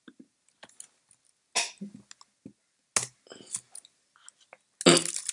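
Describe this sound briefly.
Small clicks and mouth noises close to a microphone.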